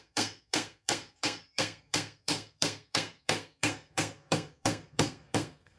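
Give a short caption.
A hammer tapping small nails into a wooden door frame to hold a pane of glass in place. It gives two taps.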